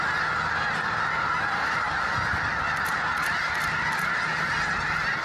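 A huge flock of snow geese calling all at once: a steady, unbroken din of overlapping honks.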